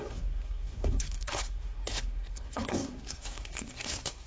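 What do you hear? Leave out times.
Trading card box and packs being opened by hand: wrapping tearing and crinkling, with sharp clicks, rustles and handling thumps.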